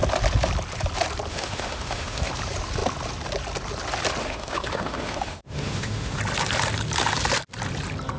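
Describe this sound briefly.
Soaked sand-cement being crumbled by hand in a basin of water: water sloshing, trickling and splashing, with gritty crackling as chunks break apart.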